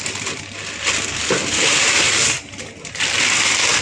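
Thin plastic carrier bag crinkling as hands handle it over a steel pot, in two bouts: one starting about a second in and lasting over a second, and another near the end after a short pause.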